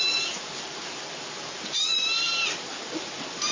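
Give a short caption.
Young kittens mewing while they play-fight: about five high-pitched mews.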